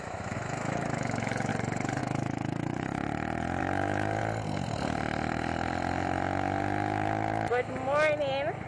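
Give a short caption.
Motorcycle on the move, heard from the rider's microphone: steady wind and road noise.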